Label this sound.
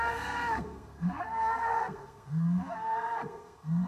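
bull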